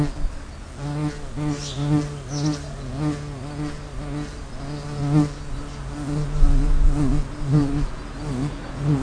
Buzzing Insect
An insect I'm pretty sure was a bee was curious about a newspaper so I dropped my Zoom H1n nearby and it took an interest. A fairly loud bird was chirping nearby.